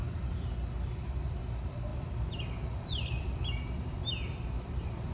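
Outdoor backyard ambience: a steady low rumble with a bird giving about four short, falling chirps from about two to four seconds in.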